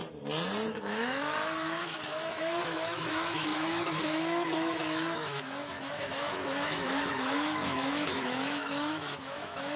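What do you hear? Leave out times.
Old Toyota car doing donuts: its engine revs up hard and is held at high revs, the pitch wavering, while the rear tyres spin and squeal on the loose surface.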